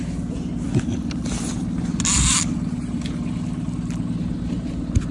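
Boat's outboard motor running steadily at trolling speed, with a brief hiss about two and a half seconds in.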